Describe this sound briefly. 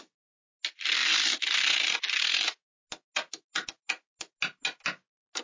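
Small magnetic balls clicking as they snap onto each other and onto slabs of balls, in quick runs of sharp clicks.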